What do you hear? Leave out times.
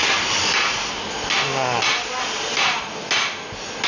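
Metal being struck over and over in an exhaust-pipe fabrication workshop.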